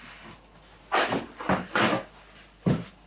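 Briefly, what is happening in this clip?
Cardboard boxes being slid across and lifted off the top of wooden kitchen cabinets: irregular scraping, rubbing and knocks.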